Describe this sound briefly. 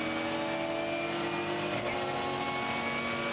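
The 3.2-litre S50B32 inline-six of a 1996 BMW M3 E36 race car, heard from inside the cockpit at racing speed.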